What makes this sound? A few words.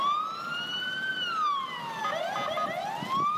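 fire truck siren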